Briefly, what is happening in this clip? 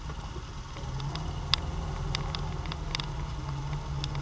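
ATV engine running at low speed along a rough dirt trail, with scattered knocks and rattles as the machine bounces over bumps.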